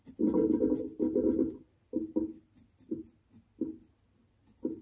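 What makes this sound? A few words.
razor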